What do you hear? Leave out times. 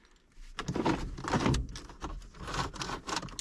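Doors and fittings of a 2010 Fiat Panda being worked by hand.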